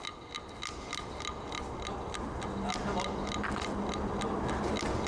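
Steady rapid ticking, about three ticks a second, with faint voices in the middle and a single thump near the end.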